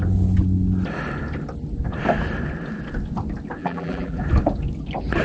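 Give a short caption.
An electric trolling motor holding the boat on spot lock hums steadily.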